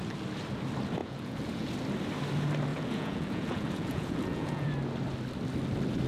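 Center-console boat's outboard engine running at speed through choppy inlet water, with the hull slapping and spraying through the chop and wind buffeting the microphone.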